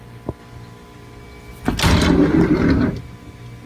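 Wooden kitchen drawer pulled open about two seconds in, sliding on its runners with a sharp start and a scrape lasting about a second; a small click comes about half a second in.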